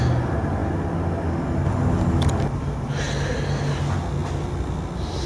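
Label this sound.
breathing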